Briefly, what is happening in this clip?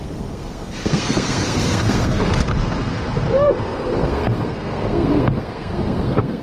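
Ocean surf washing around a person wading through shallow water.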